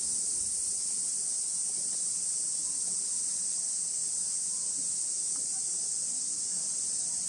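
A chorus of cicadas giving a steady, unbroken high hiss, with faint distant human voices underneath.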